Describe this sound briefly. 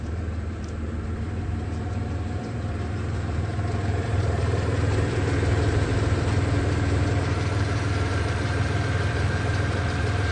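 VW 2.8-litre 30-valve V6 (AHA engine) idling steadily. It is heard first from the driver's seat.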